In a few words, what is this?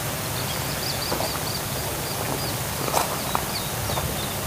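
bird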